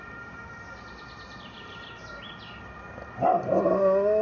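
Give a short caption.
A dog howls along with a faint police siren. The siren's steady tones sound throughout.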